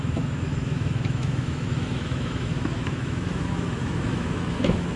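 Steady low engine hum, like a motor vehicle running nearby, with a short sharp sound about five seconds in.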